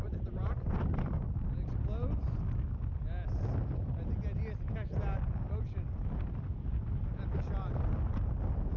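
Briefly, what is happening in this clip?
Strong wind buffeting the microphone: a loud, constant low rumble that drowns out most of a man's voice talking underneath it.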